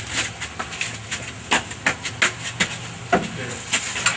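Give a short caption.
Rubber flip-flops slapping on a wet concrete floor as someone walks, a string of sharp, irregular slaps.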